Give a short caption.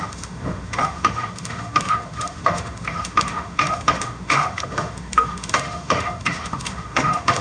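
A spatula stirring and scraping cumin, coriander and fennel seeds as they dry-roast in a pan, making a busy, irregular run of scrapes and seed clicks.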